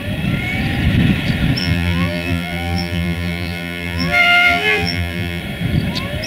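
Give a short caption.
Electroputere LDE2100 (060-DA) diesel-electric locomotive approaching with a low engine rumble.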